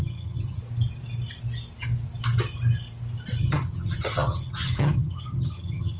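Books and small items being handled: a scatter of light clicks and paper rustles, with one heavier thump about four and a half seconds in as a book is set down or picked up, over a steady low hum.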